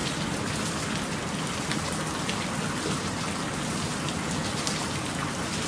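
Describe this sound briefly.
Steady rain falling: a continuous hiss with louder individual drops pattering here and there.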